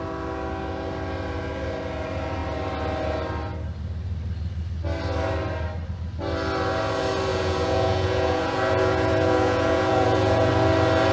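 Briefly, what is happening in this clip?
Norfolk Southern diesel freight locomotive's air horn sounding a multi-note chord.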